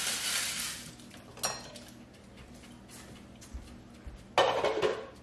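Kitchen clatter of dishes and utensils: a short hiss at the start, a single clink near one and a half seconds in, and a loud rattle of dishes about four and a half seconds in.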